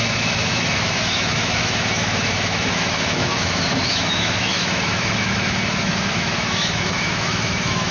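Steady outdoor ambience: a constant low rumble under an even hiss, with a few faint short high chirps about 1, 4 and 6 seconds in.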